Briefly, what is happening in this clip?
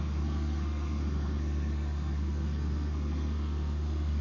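Shacman F3000 dump truck's diesel engine running steadily while driving, heard inside the cab.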